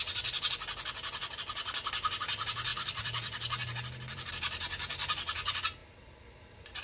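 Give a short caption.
Edge of a knapped stone point being ground with an abrader.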